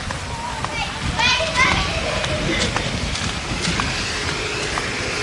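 Outdoor crowd ambience: distant voices of people and children, with a short warbling call about one and a half seconds in, over a steady low rumble of wind on the microphone.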